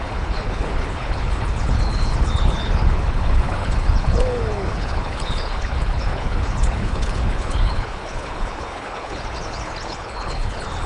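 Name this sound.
stream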